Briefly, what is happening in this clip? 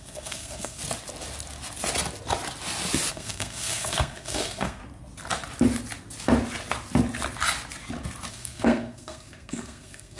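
Cardboard product box being opened and handled: irregular scraping, rustling and sharp clicks of the card flaps and packing.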